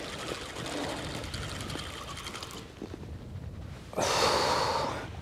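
Fishing reel being wound in against a heavy fish, a faint steady mechanical whirr over low wind rumble. About four seconds in there is a loud, breath-like hiss lasting about a second.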